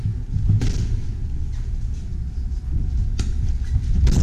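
Boxing gloves striking focus mitts: a few sharp smacks, about a second or two apart, over a heavy low rumble of movement on the microphone.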